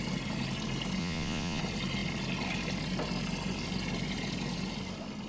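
Steady low mechanical hum of the boat's machinery under a constant rush of running water, easing slightly near the end.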